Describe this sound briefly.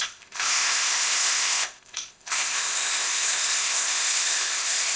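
Cordless drill driving screws through a wooden daggerboard handle: a few short trigger blips.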